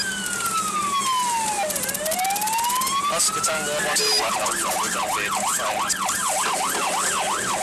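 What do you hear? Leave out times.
Police car siren heard from the pursuing car itself.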